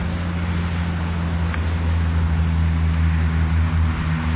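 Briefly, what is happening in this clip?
A steady low hum over outdoor background noise.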